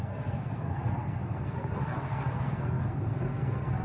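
Steady low rumble of a motor vehicle engine running nearby in the street.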